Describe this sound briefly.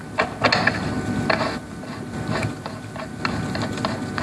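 Scattered clicks and clinks of an open-end wrench working the headset as it is tightened onto the calibration unit.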